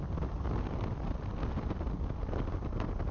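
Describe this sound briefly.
Freefall wind blasting over a skydiving camera's microphone: a loud, steady rush.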